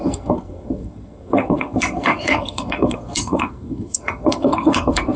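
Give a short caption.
Spatula stirring melted white chocolate in a small glass bowl.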